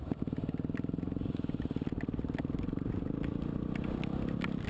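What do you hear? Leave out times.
Yamaha WR250R's 250 cc single-cylinder four-stroke engine running at low speed as the bike rolls over wet gravel, the revs dipping and rising a few times, with scattered clicks.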